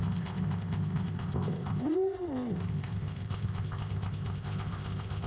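New-Tech GC-9920D direct-drive double-needle post bed industrial sewing machine running and stitching through thick layered fabric: a steady hum with an even, rapid ticking of needle strokes.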